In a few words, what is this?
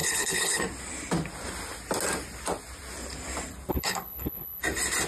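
honing paddle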